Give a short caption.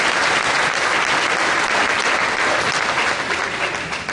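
Audience applauding.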